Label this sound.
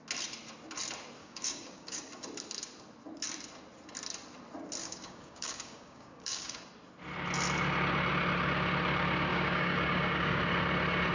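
tractor engine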